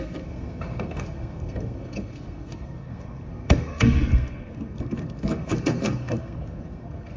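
A door being opened and handled: latch clicks and knocks, the sharpest about three and a half seconds in, followed by a run of knocks like footsteps. A steady low hum comes in near the end.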